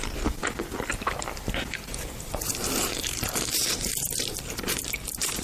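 Close-up mouth sounds of eating spicy instant noodles: chewing and lip smacks in a string of short, wet clicks, with noodles slurped in near the end.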